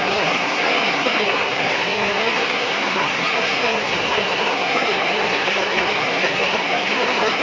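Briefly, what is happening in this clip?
Fast, murky stream water rushing over rocks in small rapids, a steady unbroken rush.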